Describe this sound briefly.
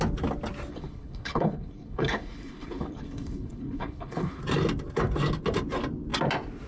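Irregular metallic clicks and knocks of hand tools working against the cab lift cylinder's mounting pin and bracket, with a few sharper knocks among them.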